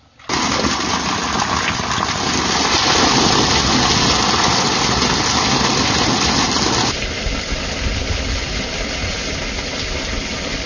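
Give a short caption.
Shallow water splashing and trickling in irregular bursts as hands work in a muddy stream inlet.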